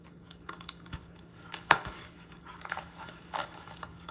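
Plastic poly bubble mailer crinkling and crackling as it is handled and opened, with scattered small clicks and one sharp snap about two seconds in.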